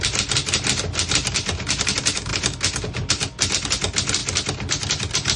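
1929 Corona Four portable typewriter being typed on: a fast run of keystrokes, the typebars snapping against the platen several times a second with brief gaps between words, each key striking cleanly without skipping or sticking.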